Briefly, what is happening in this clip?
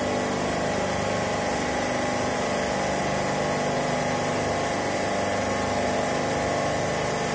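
Ice-plant refrigeration machinery running with a steady, even hum and a thin high whine.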